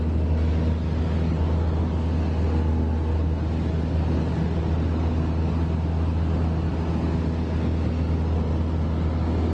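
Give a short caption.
Light training plane's engine and propeller droning steadily, heard from inside the cabin in flight.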